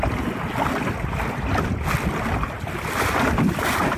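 Water rushing and splashing along the hull of a 12-foot wooden Whitehall sailing skiff under way, in irregular swishes, with wind buffeting the microphone as a low rumble.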